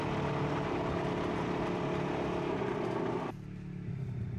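A car engine running steadily: a low hum under a wide hiss. About three and a half seconds in, the sound drops abruptly to a quieter, lower hum.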